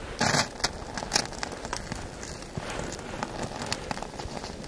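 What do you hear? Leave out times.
Knife blade scraped along a ferrocerium rod over birch-bark tinder to throw sparks for lighting a fire.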